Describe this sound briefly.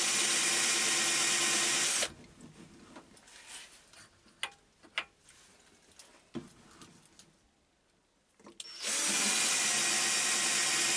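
Power drill driving a right-angled tool-post drill into the face of a metal workpiece on a lathe.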